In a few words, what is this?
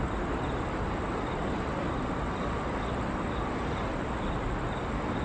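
train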